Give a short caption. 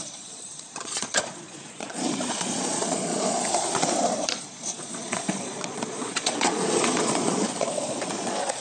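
Skateboard wheels rolling on concrete, a rough rumble that swells and fades, with sharp clacks of boards striking the concrete scattered through.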